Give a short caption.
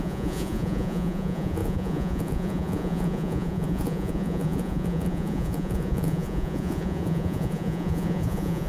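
Inside the cabin of an Airbus A319 rolling out on the runway after landing: a steady, loud rumble from the engines and the wheels on the runway.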